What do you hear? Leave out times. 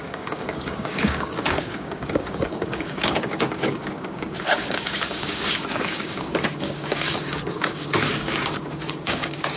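A Canon PIXMA G3270 inkjet printer's internal mechanism hums steadily.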